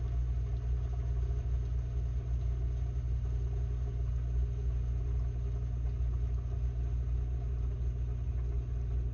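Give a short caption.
Washing machine running with a load of clothes, heard from inside the drum: a steady, loud low rumble with a constant hum.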